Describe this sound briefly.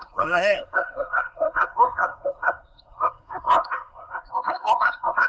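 A flock of geese honking in a dense, nearly continuous chorus, with only short breaks, and occasional sharp clicks.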